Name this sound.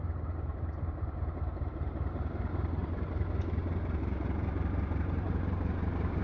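diesel locomotive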